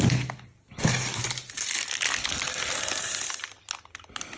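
A glass wine bottle set down on a wooden table with a sharp knock, then the plastic wrapper of a muesli bar crinkling as it is handled for a couple of seconds, fading near the end.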